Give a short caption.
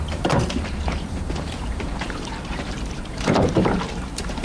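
Knocks and clunks of a metal fuel can and its hose being handled.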